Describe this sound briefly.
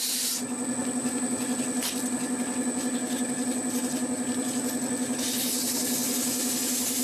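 Metal lathe running with a steady motor hum, under two long stretches of hissing as kerosene-wetted 1200-grit wet-or-dry paper is pressed against the spinning threads of a steel vise leadscrew to polish them.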